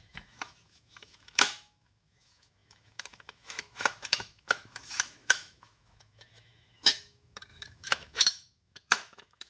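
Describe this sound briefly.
Sharp metal clicks, clacks and scrapes of a compact AR-15 being assembled by hand, its parts handled and locked together; the clacks come in irregular groups with short pauses between them.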